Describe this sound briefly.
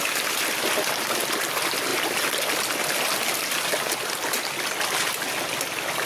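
Koi churning the water as a dense crowd of them crowds at the pond surface: steady splashing with many small splashes and clicks.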